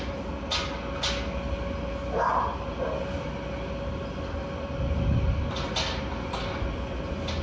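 Calf-barn background: a steady mechanical hum with one fixed tone and a low rumble, broken by a few sharp metallic clicks and knocks, plus a short higher-pitched sound about two seconds in.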